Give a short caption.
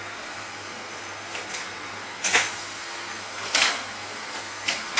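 Kitchenware being handled over a steady hiss of kitchen ventilation.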